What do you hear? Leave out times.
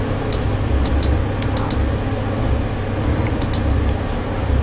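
Computer mouse clicking: a handful of sharp clicks, several in quick pairs, over a low steady hum.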